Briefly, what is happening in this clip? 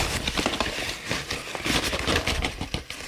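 Flour being scooped out of a plastic-lined bag with a measuring cup: a run of irregular light knocks, taps and crinkles from the cup and the plastic bag.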